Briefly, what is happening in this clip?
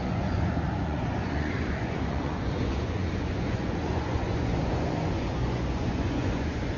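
Road traffic on a city avenue: a steady hum of passing cars.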